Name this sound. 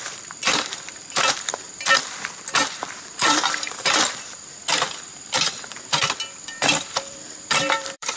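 hoe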